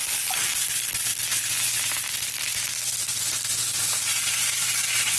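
A lamb shoulder blade chop sizzling as it sears in hot tallow in a cast iron skillet, with a few light clicks and scrapes of tongs moving the chop in the pan during the first half.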